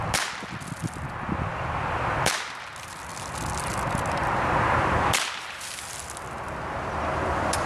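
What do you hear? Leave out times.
Shots from a Henry AR-7 survival rifle in .22 LR.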